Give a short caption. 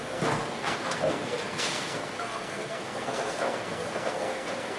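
Bowling alley din.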